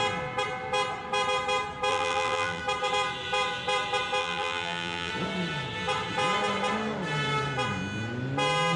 Marseille - Boulevard Michelet
Demi finale Euro 2016 - France/Allemagne
fin de match